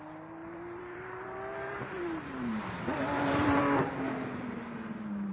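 Car engine revving up as the car accelerates along a dirt track, its pitch climbing and then dropping about one and a half seconds in. Around three and a half seconds in there is a loud rush of noise as the car slides sideways through the dirt, and then the engine note falls steadily until the sound cuts off suddenly.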